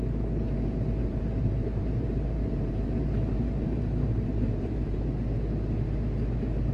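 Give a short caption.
Steady low drone of ship's machinery running, a constant deep hum with no breaks.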